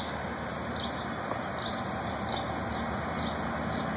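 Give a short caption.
Approaching diesel freight locomotive: a low engine rumble that slowly grows louder.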